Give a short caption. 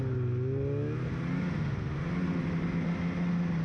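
An old 488 snowmobile's two-stroke engine idles.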